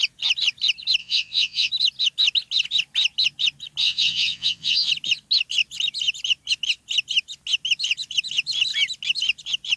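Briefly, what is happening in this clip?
White-throated kingfisher nestlings begging.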